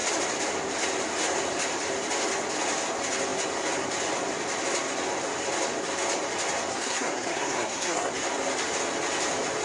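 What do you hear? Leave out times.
CSJ-B rubber coarse crusher running, a steady, loud mechanical din with a fast, continuous clatter.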